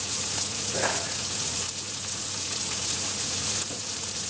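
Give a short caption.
Steak frying in butter with garlic cloves in a cast-iron skillet, a steady sizzle while it is basted with a spoon.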